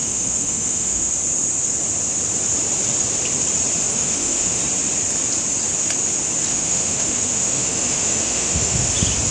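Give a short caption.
Steady high-pitched insect buzz, an unbroken drone.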